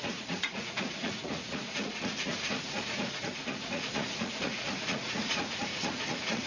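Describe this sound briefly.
GWR Hall-class 4-6-0 steam locomotive heard from its cab while working.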